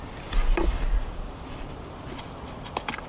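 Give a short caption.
Knife carving a long wooden pole: intermittent scraping strokes of the blade on wood with scattered small clicks and knocks.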